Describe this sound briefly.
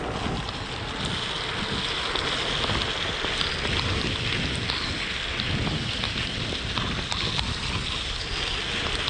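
Wind buffeting the microphone and the hiss of tyres on a rain-soaked road as a Weped Fold electric scooter is ridden.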